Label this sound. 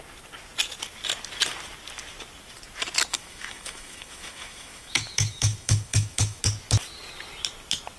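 knocking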